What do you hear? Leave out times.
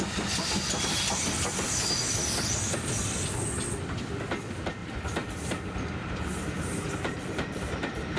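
Steam locomotive whistle.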